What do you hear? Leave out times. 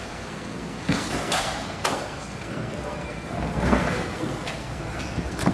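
Steady background noise with several short scrapes and knocks of a knife working along a mahi-mahi fillet on a cutting board as it is skinned and trimmed.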